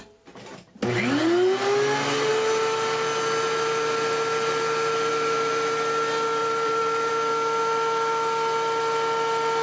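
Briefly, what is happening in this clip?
Several light knocks and clicks of wood being handled.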